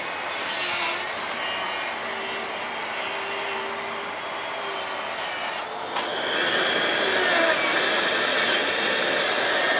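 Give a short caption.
Cordless plunge saw (track saw) cutting through a laminated wood board along its guide rail: a steady motor whine under load with the blade rasping through the wood.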